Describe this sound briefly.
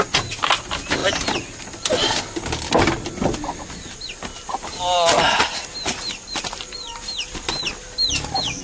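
Chickens clucking at intervals.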